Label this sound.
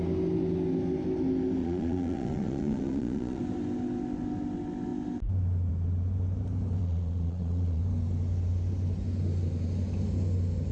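boat engine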